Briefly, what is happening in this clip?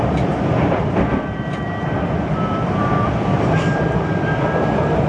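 Interior noise of an MTR C-Train on the move: a steady loud rumble of wheels and running gear, with brief high-pitched tones coming and going at several different pitches.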